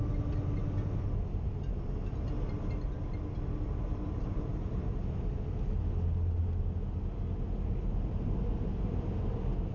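Steady in-cab drone of a 2015 Kenworth T680 semi truck's diesel engine and tyre noise at highway speed. A deeper hum swells briefly a little past the middle.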